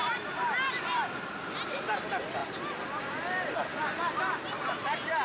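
A short, steady whistle blast at the very start, a referee's whistle, over the constant high-pitched calling and shouting of many children's voices.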